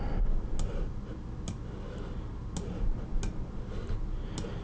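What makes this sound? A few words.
computer mouse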